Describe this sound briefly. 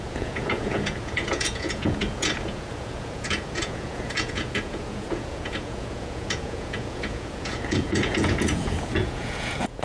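Ratchet wrench clicking in short irregular runs, with small metal clinks and knocks, as bolts are tightened on a steel winch mounting bracket.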